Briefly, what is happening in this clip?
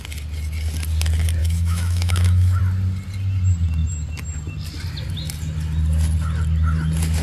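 Hands digging into dry, cloddy soil, with scattered scratches and small clicks of earth being broken up and moved, over a steady low hum.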